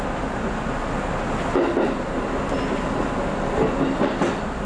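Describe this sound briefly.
JR 313 series electric train running along the track, heard from the cab: a steady rumble of wheels on rail with occasional clacks.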